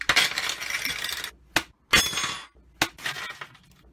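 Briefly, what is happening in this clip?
A plastic keyboard and its keycaps clattering against a glass desktop: a long irregular run of sharp clicks and clinks.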